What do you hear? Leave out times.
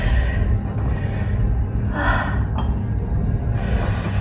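A woman breathing in and out through seated cable-row reps.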